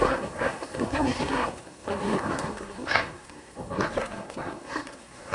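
Lumps of sodium metal reacting with water as they burn, sputtering and popping irregularly.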